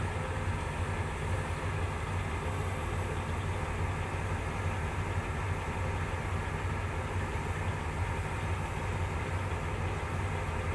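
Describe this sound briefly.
Diesel-electric locomotive engine running with a steady low drone.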